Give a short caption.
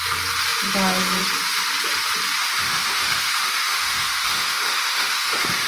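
Chicken pieces and minced garlic frying in hot oil in a pan: a steady sizzle.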